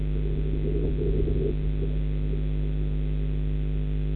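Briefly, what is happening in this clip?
Steady electrical hum made of several even tones.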